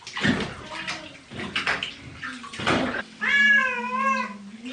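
A sphynx cat meowing once in a long, wavering cry of about a second near the end, unhappy at being put in the bath. Before it, bathwater splashes a few times as the cat is lowered in.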